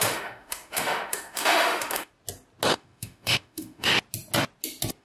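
Small metal magnetic balls clicking and snapping together as they are rolled and pressed into shape by hand: at first a dense crackling rattle, then separate sharp clicks with short gaps between them.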